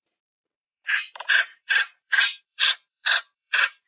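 Steel hammer striking a block of stone to split it: seven sharp blows about two a second, starting about a second in.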